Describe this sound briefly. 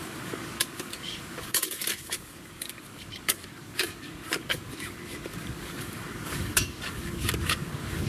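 Light metal clicks and clinks, irregular and many, as the thin wire frame of a small folding camp table is fitted to its flat top.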